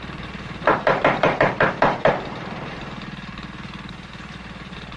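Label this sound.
knocking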